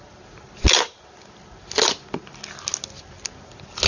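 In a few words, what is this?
slime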